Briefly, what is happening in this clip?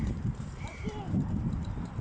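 Irregular low rumbling and knocking of a kick scooter's small wheels rolling over brick paving.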